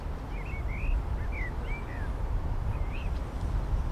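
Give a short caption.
Open-air ambience.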